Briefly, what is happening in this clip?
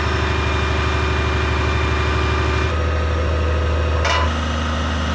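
Utility boom truck's engine running steadily, with a high tone stepping back and forth between two pitches over it, like a backup alarm.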